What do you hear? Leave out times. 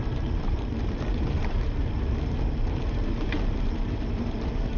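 Wind buffeting the microphone of a handlebar-mounted camera on a moving bicycle, mixed with the rolling of tyres over rough asphalt: a steady, loud rushing noise with a few faint ticks now and then.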